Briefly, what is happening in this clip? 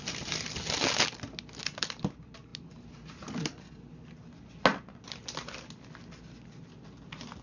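Crinkling plastic snack bag, handled and shaken out over a bowl in several bursts of rustling, with a few sharp knocks.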